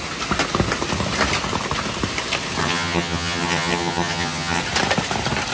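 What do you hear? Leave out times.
Heavy hail with rain: hailstones pelting down in a dense, continuous clatter of sharp ticks and knocks over a steady rush of rain.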